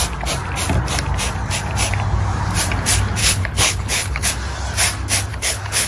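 Hand cleaning of an old enamel stove with spray degreaser: quick hissing strokes, about three a second, sparse at first and stronger in the second half, over a steady low hum.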